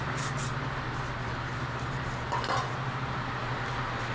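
Two light metallic clinks close together about two and a half seconds in, metal parts knocking against each other, over a steady low hum.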